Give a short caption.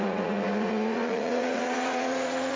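Car engine heard from inside the cabin under way.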